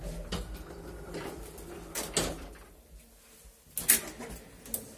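Insubria-Atlas elevator doors opening at a landing: a low rumble starts suddenly, with sharp clunks and clicks of the door mechanism about two seconds in and again about four seconds in.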